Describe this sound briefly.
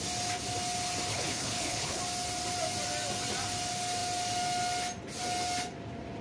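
Train running on the track with its locomotive horn sounded in long, steady blasts over the rumble.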